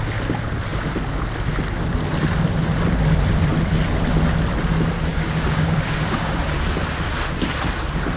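Water rushing and splashing along the hull of a pedal-driven fishing kayak moving at speed, with wind buffeting the microphone.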